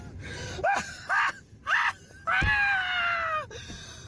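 A man laughing hysterically and breathlessly: three short wheezing bursts, then one long high-pitched laugh that slowly falls in pitch. A thump comes about two and a half seconds in.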